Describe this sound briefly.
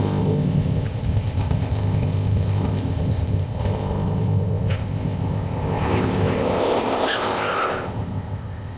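1967 Corvette Stingray's 427 big-block V8 (L68) running at idle.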